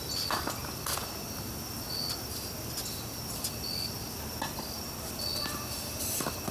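Crickets chirping, one short high chirp about every second and a half to two seconds. Tennis balls are struck and bounce as sharp knocks during the rally: two in the first second or so, the loudest a little past halfway, and two close together near the end.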